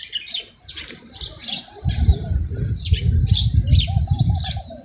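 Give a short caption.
Several small birds chirping in quick, dense bursts.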